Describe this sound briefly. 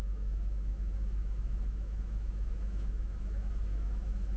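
Double-decker bus engine and drivetrain running in city traffic, a steady low rumble.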